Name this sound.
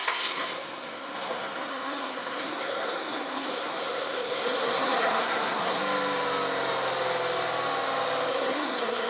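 car engine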